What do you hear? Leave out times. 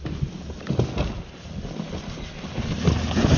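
Downhill mountain bike coming down and passing close by.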